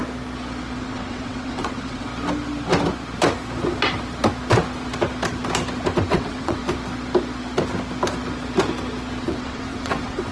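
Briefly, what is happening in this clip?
A screwdriver driving a screw back into the rear cover of a Dell Inspiron One computer: a run of light, irregular metal clicks and ticks.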